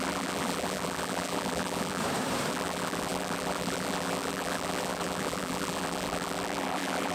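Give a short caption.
Fast mountain river rushing and splashing over rocks and small falls: a loud, steady rush, more hiss than deep rumble.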